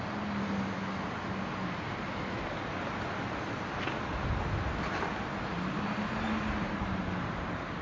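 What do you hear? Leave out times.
City road traffic: a steady rumble of passing cars and heavier vehicles.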